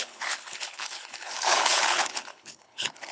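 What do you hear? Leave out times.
A plastic bag and loose polystyrene foam beads crinkling and rustling as they are handled, in irregular bursts with short pauses.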